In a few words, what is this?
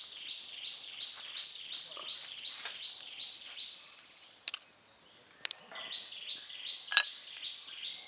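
bird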